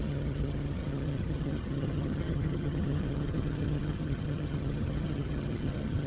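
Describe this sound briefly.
Honda ADV150 scooter's single-cylinder engine running at low speed, with low rumble on the microphone.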